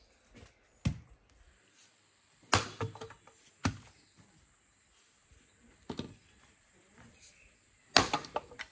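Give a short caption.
Axe splitting firewood on a tree-stump chopping block: about a dozen sharp chopping strikes at uneven intervals, some in quick pairs, as the wood cracks apart.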